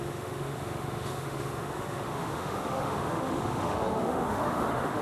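A motor vehicle passes by: a low engine hum with tyre and road noise that swells about three to four seconds in and then eases off.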